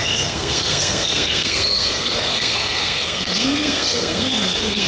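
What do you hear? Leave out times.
Small birds chirping and calling over a steady outdoor hiss.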